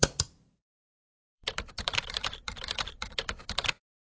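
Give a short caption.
Computer keyboard typing.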